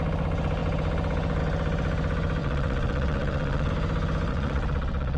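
Fishing boat's engine running steadily at a constant speed, an even, fast-pulsing hum.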